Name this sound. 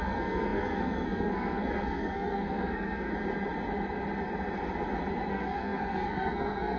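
freight train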